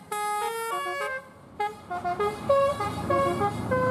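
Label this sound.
bus horn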